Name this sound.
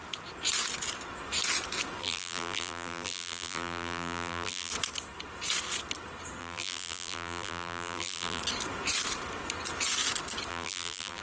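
ferro rod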